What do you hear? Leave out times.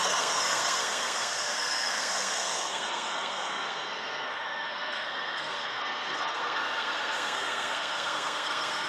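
A 1960s Marelli three-phase 400 V induction motor running free with nothing on its shaft: a steady whir with a constant whine.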